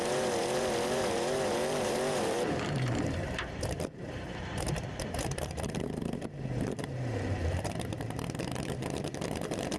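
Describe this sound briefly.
Modified mini tractor-pull machine's engine at full throttle with a wavering pitch.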